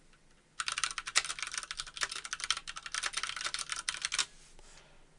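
Typing on a computer keyboard: a quick run of keystrokes begins about half a second in and stops about four seconds in, followed by a couple of single clicks near the end.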